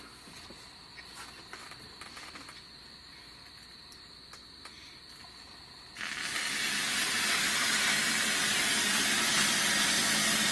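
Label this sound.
burning rocket fuel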